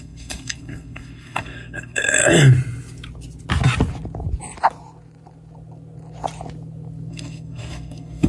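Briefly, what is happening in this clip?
Close-up handling noises: scattered scrapes, crackles and clicks from hands working small objects.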